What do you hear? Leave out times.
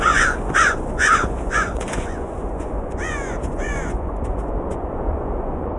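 Corvids calling.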